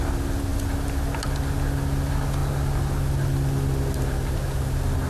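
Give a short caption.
Steady low hum of a distant engine, with three sharp ticks.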